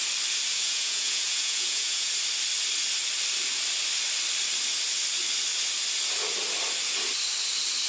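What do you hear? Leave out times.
Coolant spraying inside a Brother Speedio M300X3 machining center's enclosure during a cut.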